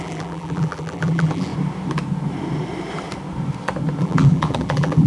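Computer keyboard typing: scattered faint key clicks that quicken into a run of keystrokes near the end, the strongest stroke coming just before the end, over a faint steady low hum.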